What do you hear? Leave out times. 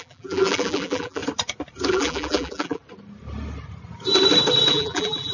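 Black Singar sewing machine stitching a zip onto a blouse side seam.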